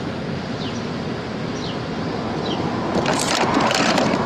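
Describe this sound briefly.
A child's ride-on ATV rolling over asphalt.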